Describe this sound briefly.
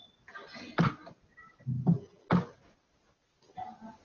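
Scattered quiet clicks and soft knocks at a computer desk, as a mouse is clicked and handled while browsing.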